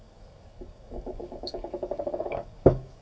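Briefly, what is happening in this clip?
Handling noise from a motorcycle front fork being worked on with a screwdriver.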